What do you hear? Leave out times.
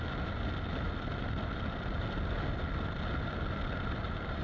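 Honda CRF250 Rally's single-cylinder engine running steadily at highway cruising speed, under a constant rush of wind on the microphone.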